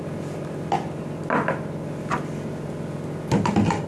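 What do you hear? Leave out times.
A metal spoon clicking against thin plastic cups a handful of times.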